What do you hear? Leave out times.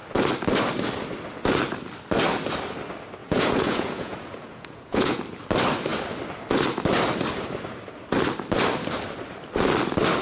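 A 19-shot, 30 mm firework cake (battery) firing.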